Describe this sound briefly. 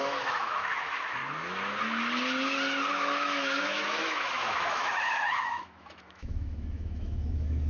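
BMW E30's swapped-in M54B30 straight-six heard from inside the cabin, revs rising and falling several times over a low cabin drone.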